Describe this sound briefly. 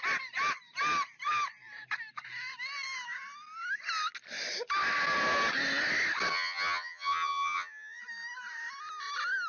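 A voice screaming and shrieking in high-pitched, wavering bursts with short breaks, starting with a laugh.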